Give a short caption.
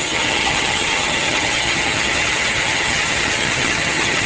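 Band sawmill blade cutting lengthwise through an old, dense teak log, a steady loud running saw noise with the drive motor under it; the tone shifts abruptly a few times.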